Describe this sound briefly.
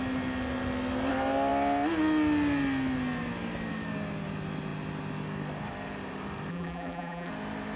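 Yamaha R6 RJ15's 599 cc inline-four engine heard raw from the rider's seat, revving hard and rolling off as the bike rides through bends. Its pitch climbs and falls with the throttle, with sudden steps at gear changes, over steady wind rush.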